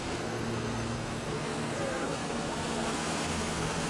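Small waves washing and splashing over shoreline rocks, with the steady low hum of a boat engine running underneath.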